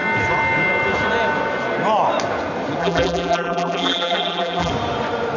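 Players' voices and basketball bounces in a gym hall. A steady, horn-like tone lasts about two seconds at the start, and a higher steady tone sounds from about three and a half seconds in.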